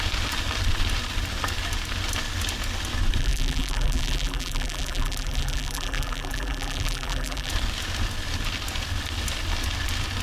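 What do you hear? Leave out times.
Mountain bike rolling along a dirt track: tyres crackling over grit and small stones, with wind rumbling on the camera's microphone.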